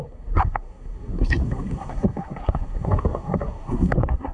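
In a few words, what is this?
water hose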